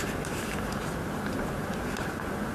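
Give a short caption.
Thin plastic protective film being peeled off a smartphone screen and handled, with scattered soft crinkles and small crackles.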